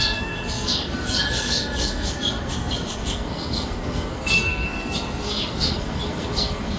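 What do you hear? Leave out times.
Wind chimes ringing gently, many clear overlapping tones sounding and dying away one after another, with short bird chirps scattered throughout.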